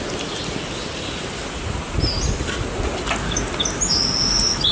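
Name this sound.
birds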